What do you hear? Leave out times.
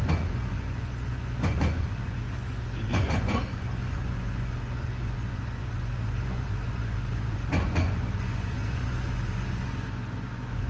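Hydraulic excavator's diesel engine running steadily.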